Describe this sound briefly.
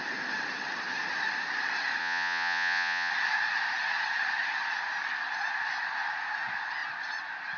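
A dense, continuous chorus of thousands of snow geese honking as the flock takes flight in alarm.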